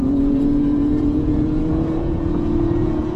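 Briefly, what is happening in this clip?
Race car engine at hard throttle on track.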